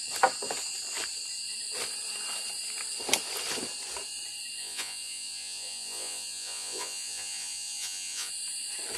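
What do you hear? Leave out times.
Steady high insect chorus in the background, with scattered short clicks and knocks.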